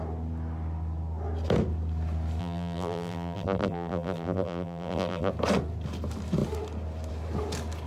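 Plastic clicks and knocks from a 3M PPS spray-gun cup being put together by hand: one sharp snap about one and a half seconds in, then a run of smaller clicks and taps over the next few seconds. A steady low hum runs underneath.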